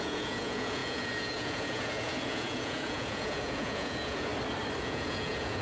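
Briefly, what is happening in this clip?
CSX intermodal freight train's well cars rolling past at speed: a steady rumble and clatter of wheels on rail, with faint steady high squeal tones.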